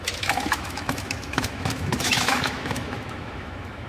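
Ice cubes clattering out of a metal trophy cup into a plastic water cooler. It is a run of quick irregular clinks and knocks, thickest about two seconds in, then tailing off.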